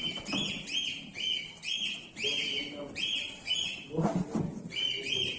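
Cockatiels screeching over and over while being caught and handled, in short shrill calls about two or three a second. The calls break off briefly a little past the middle, then start again.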